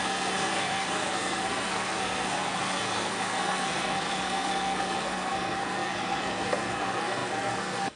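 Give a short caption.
Engine of a yellow earthmoving machine moving a manufactured home section, running steadily at one constant pitch with no revving.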